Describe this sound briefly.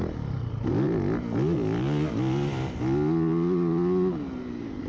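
2019 Yamaha YZ450FX's four-stroke single-cylinder engine being ridden hard around a motocross track: the revs climb and fall again and again as the throttle is opened and shut, with a few short lulls where the throttle is chopped.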